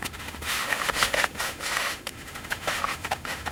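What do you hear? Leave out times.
Hands squishing and kneading raw tokay gecko pieces in seasoning in a plastic basin.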